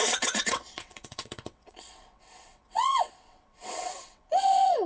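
A woman's wordless reaction to an extreme-sour Warhead candy: a sharp, hissing breath and a run of quick puffs, then two high whimpers, the second longer and sliding down at its end.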